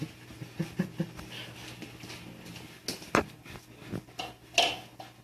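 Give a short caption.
Two house cats at plates of dry kibble: scattered short clicks and crunches of food being eaten.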